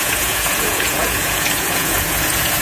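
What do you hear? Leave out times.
Sliced shallots and chopped garlic sizzling in oil in a non-stick wok: a steady, soft frying hiss.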